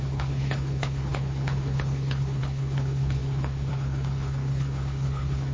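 A steady low hum with a run of evenly spaced ticks, about three a second, that fade out about three and a half seconds in.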